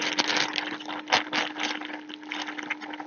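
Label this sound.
plastic bag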